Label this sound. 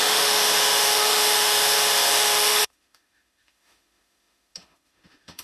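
drill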